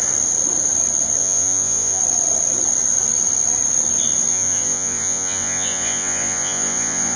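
Steady, unbroken high-pitched drone of insects, with a few faint short chirps about halfway through.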